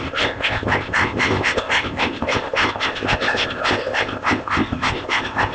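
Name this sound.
dog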